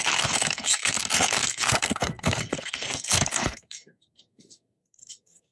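Foil Pokémon booster-pack wrapper being crinkled and torn open by hand: a dense crackling that stops about four seconds in.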